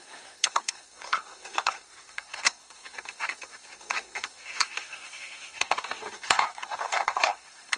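Hand screwdriver with a Torx bit turning a sump bolt in: irregular small metallic clicks and scrapes, with a short rasping stretch about six and a half seconds in.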